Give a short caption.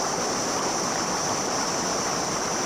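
Shallow mountain stream rushing over rocks and cobbles: a steady, even rush of water with no breaks.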